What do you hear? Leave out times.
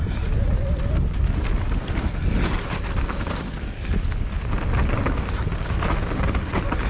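Wind buffeting a helmet-camera microphone as a mountain bike rides fast down a dirt trail, a loud, heavy low rumble mixed with the rush of the tyres over the ground.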